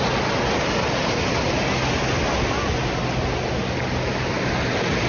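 Small sea waves breaking and washing up a sandy beach, a steady surf wash.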